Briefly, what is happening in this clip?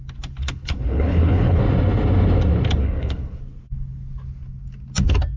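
Volvo 240 being handled: keys jangling and sharp clicks and knocks from the door lock, handle and door.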